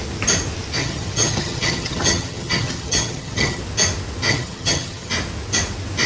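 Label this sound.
ticking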